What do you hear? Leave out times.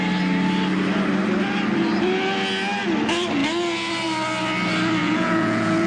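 Racing pickup trucks' engines running loudly on a dirt oval.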